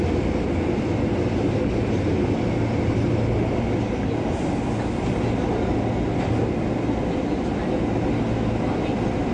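R143 subway car running at speed through a tunnel, heard from inside the car: a steady, even rumble of wheels on rail and running gear.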